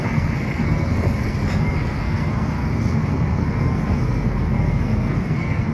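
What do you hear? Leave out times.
Cabin noise of a city bus driving along: a steady low engine and road rumble.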